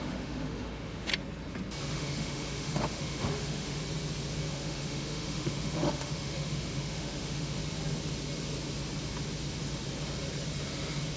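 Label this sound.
machine hum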